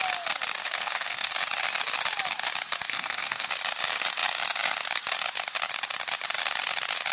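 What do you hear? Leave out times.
Ground fountain firework spraying sparks: a continuous hissing crackle made of a dense run of tiny pops, going on without a break.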